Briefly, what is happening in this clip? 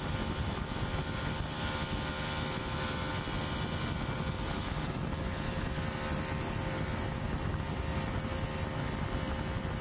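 Motorboat engine running steadily at cruising speed, a constant drone with a steady hum in it, mixed with rushing water and wind on the microphone.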